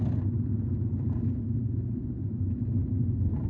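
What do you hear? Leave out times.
Ford Transit minibus on the move, heard from inside the passenger cabin: a steady low engine and road rumble.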